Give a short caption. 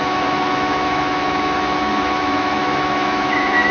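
Steady machine hum with several held tones from a large heat transfer press clamped shut during its pressing cycle.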